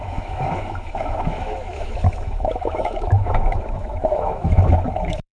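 Muffled underwater sound in a swimming pool: water sloshing and bubbling, with scattered low thumps from moving bodies. It cuts off abruptly near the end.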